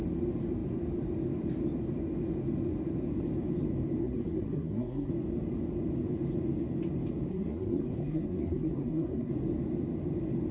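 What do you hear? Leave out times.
Steady, loud rumble of a Boeing 737-800's CFM56 turbofan engines and the airflow, heard from inside the passenger cabin on descent, with a faint steady high tone above it.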